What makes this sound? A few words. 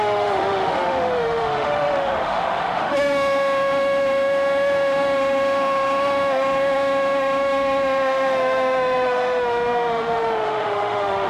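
commentator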